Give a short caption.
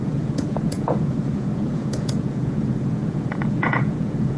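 Scattered light clicks of a computer mouse moving pieces in an online chess game, coming singly and in small bunches.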